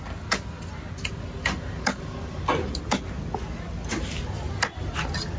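Long, heavy fish knife chopping fish into pieces on a wooden log chopping block: a loud, sharp chop roughly every second, with lighter cuts between.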